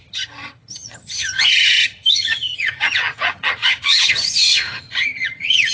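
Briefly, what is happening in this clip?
Two crested mynas calling together: a busy string of sharp clicks, short whistled glides and harsh squawks.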